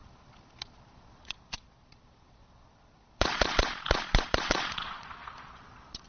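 Beretta 21A pistol firing .22 Long Rifle CCI Mini-Mag hollow points: a rapid string of about half a dozen sharp shots in just over a second, about halfway through, with an echo trailing off afterwards. A few faint clicks of gun handling come before it.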